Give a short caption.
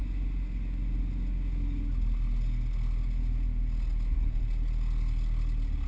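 Car engine heard from inside the cabin while driving slowly.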